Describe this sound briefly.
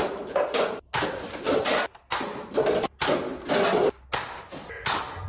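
Toy blasters firing at stacked paper cups.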